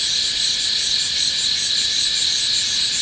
油茶園, 魚池鄉五城村 - Underbrush
Insect sounds, Underbrush, Cicada sounds
Zoom H2n MS+XY